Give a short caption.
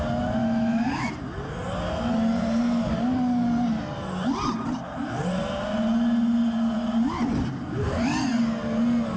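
Four brushless motors (Apex Racing Hornet 2306 2555KV) on a 5-inch FPV freestyle quadcopter, spinning HQ Ethix P3 props. They make a steady buzzing whine that sweeps sharply up in pitch and falls back again several times as the throttle is punched and eased.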